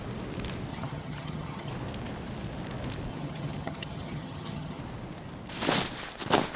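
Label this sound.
footsteps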